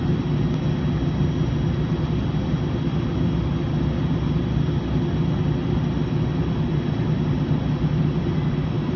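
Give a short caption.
Steady low rumble inside an Airbus A320's cabin on the ground, its engines at idle, with a faint steady high whine above it.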